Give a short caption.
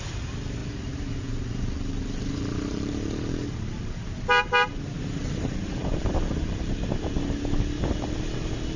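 Motorcycle engine running on the move, its pitch rising and falling with the throttle, over steady wind and road noise.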